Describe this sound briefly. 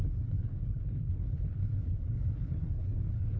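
Steady low rumble of a car being driven, heard from inside the cabin.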